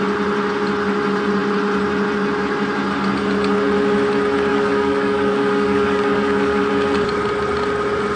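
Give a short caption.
Metal lathe running steadily, a continuous machine hum with a steady whine.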